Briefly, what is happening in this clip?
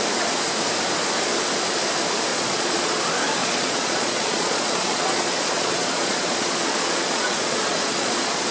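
Steady, even rushing hiss that holds the same level throughout, strongest in the high treble.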